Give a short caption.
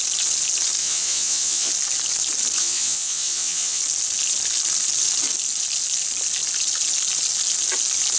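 Breaded croquettes deep-frying in a pan of hot oil: a steady sizzle with many small crackles.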